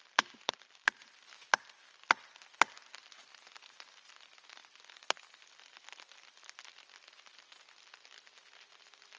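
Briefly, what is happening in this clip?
Knife blade chopping into a green wooden stick laid on a log, carving a tent peg.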